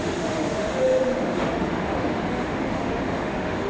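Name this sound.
subway train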